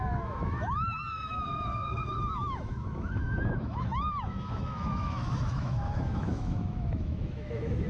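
Riders screaming on the Seven Dwarfs Mine Train roller coaster, over the steady rumble of the train and rushing wind. One long held scream starts about a second in, and a shorter one comes around four seconds in.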